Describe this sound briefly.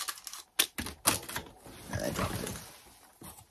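Foil Pokémon booster pack wrappers crinkling and tearing open, with cards being handled, in a string of small crackles and clicks.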